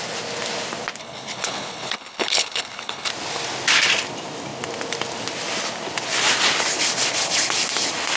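Wood campfire crackling with scattered sharp pops, the loudest two coming early, while there are two spells of rustling and scraping from something being handled.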